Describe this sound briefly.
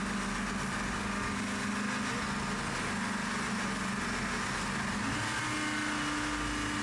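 Boat engines running under way, their pitch rising and falling several times, over a steady rush of water and wind.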